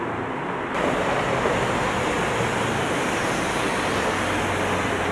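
Steady city street noise of road traffic, a continuous wash with no distinct events, stepping up louder about half a second in.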